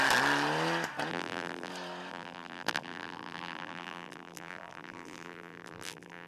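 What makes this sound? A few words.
rally car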